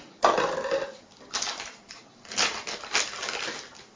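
Plastic wrapping crinkling in several short bursts as a tool holder is unwrapped by hand.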